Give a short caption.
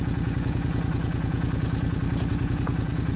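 Royal Enfield Interceptor 650's parallel-twin engine through an Officine Zard full exhaust, running steadily at an even pitch with no revving while the bike is ridden.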